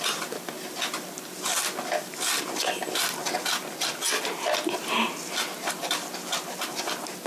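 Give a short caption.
Chef's knife mincing carrot on a cutting board.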